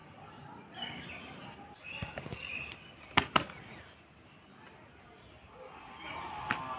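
Garden ambience with small birds chirping now and then. Two sharp clicks come close together about three seconds in, and a wavering call rises near the end.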